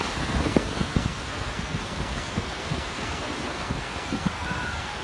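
Surf breaking and washing up a sandy beach, with wind buffeting the microphone in a low rumble. Faint distant voices of people playing in the water show up briefly near the end.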